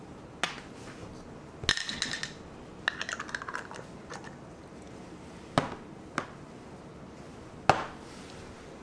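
A series of sharp clinks and knocks of kitchen utensils and containers set down and handled on a stainless steel worktop, several followed by a short metallic ring.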